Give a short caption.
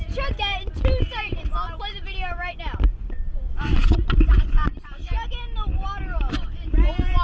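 Several children's voices talking and calling out over each other, with a steady low rumble from the moving limousine underneath.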